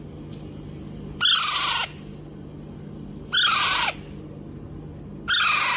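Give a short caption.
Young Alexandrine parakeet calling.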